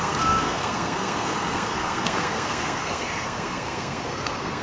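Sea surf breaking and washing over rocks, a steady rushing noise, with a few faint short high chirps over it.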